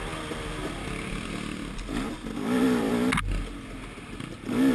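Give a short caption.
Dirt bike engine heard from the rider, its revs rising and falling repeatedly under throttle on a woods trail.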